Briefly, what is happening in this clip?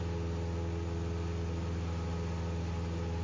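Cessna 172's piston engine and propeller running steadily at climb power, a steady drone heard from inside the cabin.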